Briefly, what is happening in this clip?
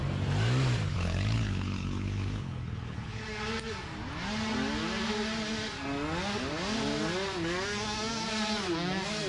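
Small youth micro ATV engines revving hard and easing off as quads ride past one after another, the pitch rising and falling again and again.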